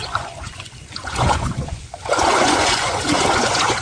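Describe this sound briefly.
Hands sloshing and splashing in shallow muddy water, stirring the mud in irregular bouts while groping for catfish.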